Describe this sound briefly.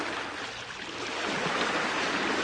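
Bow wave of the three-masted schooner STS Malcolm Miller, heard from the bowsprit at about 4 knots in a 9-knot wind: a continuous rush of water along the stem that swells and eases in slow surges, dropping away briefly several times.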